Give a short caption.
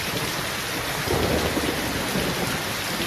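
Steady rain falling on shrub leaves and a waterlogged paved yard.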